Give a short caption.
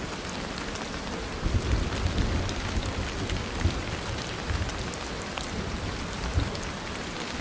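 Steady rain falling, a dense hiss with scattered sharp drop ticks.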